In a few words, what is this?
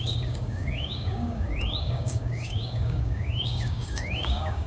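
bird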